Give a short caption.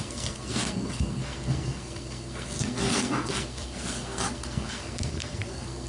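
Coarse-toothed handsaw scraping through orange peel and flesh against a wooden cutting board: a few faint, separate strokes.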